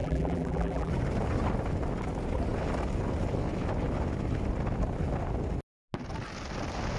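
Strong wind buffeting the microphone, a loud steady rumbling rush with no words; the sound drops out completely for a moment about five and a half seconds in.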